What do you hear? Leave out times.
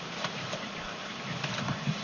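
A steady low hum with light, scattered clicks and taps over it, and faint indistinct voices in the background.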